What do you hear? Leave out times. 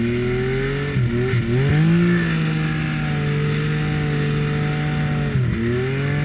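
Snowmobile engine running under load through deep powder, its pitch rising and falling with repeated throttle changes.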